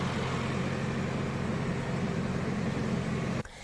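Steady low engine hum under an even hiss, like a motor vehicle idling, which cuts off abruptly about half a second before the end.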